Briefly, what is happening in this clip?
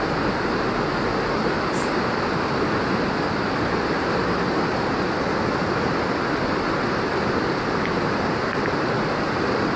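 Steady rushing of a fast mountain river over rocks.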